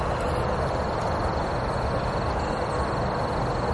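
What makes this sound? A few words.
fishing rod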